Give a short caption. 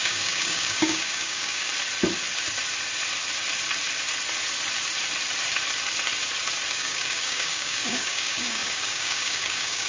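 Chunks of raw beef searing in hot oil in an enameled cast-iron casserole: a steady sizzle.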